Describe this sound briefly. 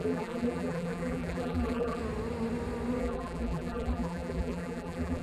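Many honeybees buzzing together at the hive entrance: a steady, wavering hum of wingbeats.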